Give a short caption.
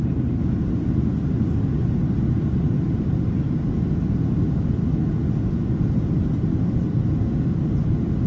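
Inside the cabin of a Boeing 737-700 climbing after takeoff: its CFM56-7B engines and the airflow make a steady, loud low rumble.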